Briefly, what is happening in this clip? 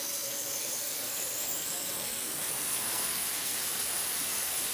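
F-22 Raptor's Pratt & Whitney F119 turbofan spooling up on start.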